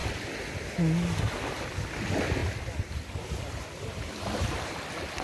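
Wind buffeting the phone's microphone over the steady wash of surf on a sandy beach. A short hummed voice sound comes about a second in.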